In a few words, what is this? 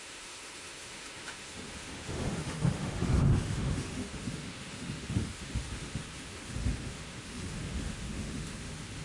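thunderstorm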